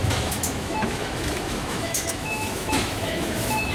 Shopping in the supermarket. The sound of the cashiers beeping.
Recorder: Tascam DR-40
City: Omsk
Recorded at 2014-03-29
supermarket, cashiers-beeping, hum, Shopping, field-recording